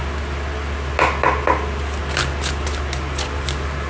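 Tarot cards being handled and shuffled in the hands: three sharp card clicks about a second in, then a run of lighter, quicker clicks.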